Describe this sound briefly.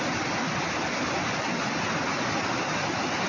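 Flash-flood torrent of muddy water rushing steadily down a hillside stream channel.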